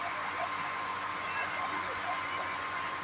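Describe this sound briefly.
High-pressure fire hose jet rushing steadily over a low, steady machine hum from the pump engine.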